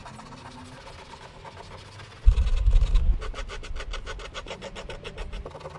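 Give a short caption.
Hand sanding the wooden case of an antique reed organ: abrasive rubbing strokes on wood, in several separate stretches with short pauses.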